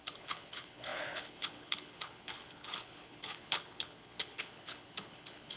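Metal spoon tapping and scraping against a ceramic pie dish while spreading buttered cookie crumbs: a string of light, irregular clicks, a few a second.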